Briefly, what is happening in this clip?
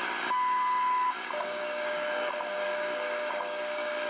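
Hallicrafters S-38D shortwave receiver's speaker hissing with band noise.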